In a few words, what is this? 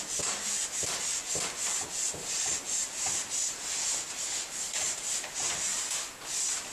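whiteboard eraser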